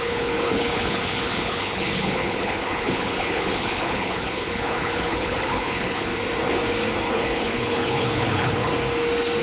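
Canister vacuum cleaner running steadily, its motor giving a steady whine over the rush of air as the nozzle is worked along a hard floor.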